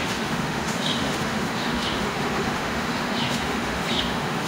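Small birds chirping outdoors: short, high, quickly falling calls about once or twice a second, over a steady low background hum.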